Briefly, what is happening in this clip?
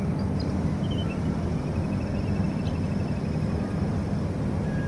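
Steady low engine hum in the background, with scattered short bird chirps and brief whistles over it.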